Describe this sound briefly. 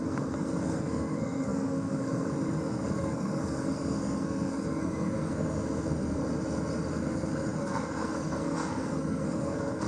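John Deere 160C LC tracked excavator running steadily, its diesel engine and hydraulics working as it grapples and swings logs, with a few light knocks of wood.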